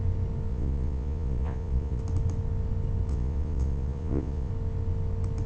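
A few scattered clicks from a computer keyboard and mouse in use, three close together about two seconds in, over a steady low electrical hum with a faint constant tone.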